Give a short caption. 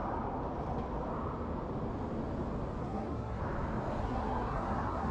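Steady road traffic noise: cars passing on a street, swelling and fading as they go by.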